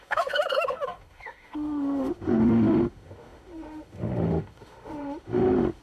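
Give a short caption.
Sheep bleating.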